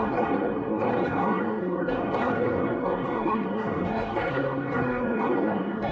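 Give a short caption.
Church bells swung full circle and ringing together as a four-bell peal tuned to a Westminster chord.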